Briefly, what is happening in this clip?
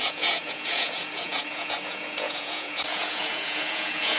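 Wood lathe spinning a large wooden blank while a hand-held turning tool cuts into it: a continuous rough scraping and shaving sound over a steady faint hum.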